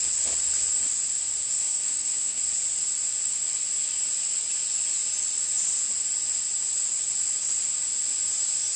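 Steady, high-pitched chorus of insects, unbroken throughout.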